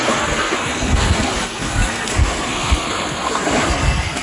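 Small waves lapping on a pebbly lakeshore, with wind gusting on the microphone in irregular low thumps.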